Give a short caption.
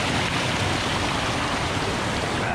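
Rushing water of a creek's cascades, a steady hiss.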